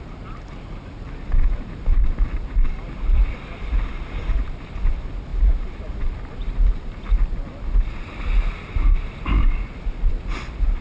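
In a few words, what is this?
footsteps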